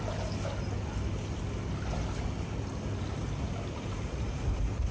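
Pool water gently lapping and trickling, with a low rumble beneath it that grows a little bumpier near the end.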